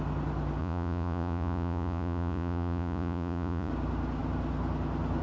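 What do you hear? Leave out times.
Narrowboat engine running steadily at cruising speed, a low even drone with a steady hum of tones.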